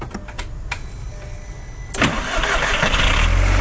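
A VW MK4 1.8T turbocharged four-cylinder engine starting: the starter cranks for about two seconds, the engine catches and flares, then settles to a steady idle. This is the first start on a newly fitted ignition coil-pack harness, and the idle is even with no misfire.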